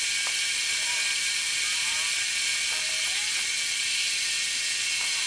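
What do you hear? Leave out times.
Milling machine running a homemade fly cutter in a facing cut across a metal block: a steady, high-pitched mechanical hiss and whir.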